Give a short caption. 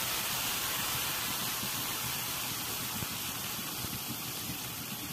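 Ground red chili sambal frying in hot oil in a wok.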